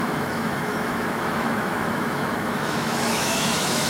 Contención Island Day 83 outer northwest - Walking to the sounds of Contención Island Day 83 Sunday March 28th
The Drive Westfield Drive Parker Avenue Elgy Road Elmfield Road Oakfield Terrace
Across from a terrace of cottages
blue builders bags
of stones
Stepped back from the road
back from the wind
an olive tree sways
North East England, England, United Kingdom, 28 March 2021